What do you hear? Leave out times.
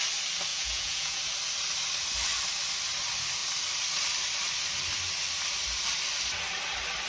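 Chopped bathua greens sizzling in hot mustard oil in a kadhai, a steady frying hiss, with faint irregular low knocks as the leaves are stirred.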